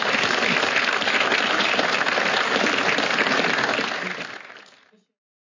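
Audience applauding steadily, fading out about three and a half seconds in.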